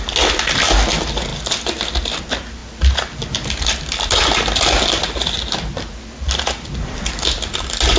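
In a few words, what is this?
card pack wrapper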